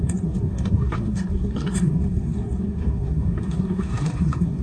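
A person chewing a soft, baked (not crispy) chicken wing close to the microphone: irregular wet clicks and smacks of the mouth, over a steady low hum.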